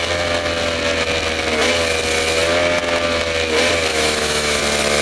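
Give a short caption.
Works Kawasaki KR750 racer's two-stroke three-cylinder engine running under the rider from onboard, holding steady revs.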